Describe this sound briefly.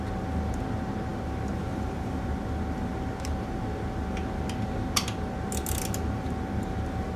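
Small ratchet wrench clicking in short spells as the motorcycle's battery terminal bolts are tightened, mixed with scattered clicks and rustles of wiring being handled, over a steady hum.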